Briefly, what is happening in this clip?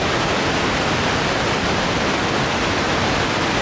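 Steady, even hiss at a constant level.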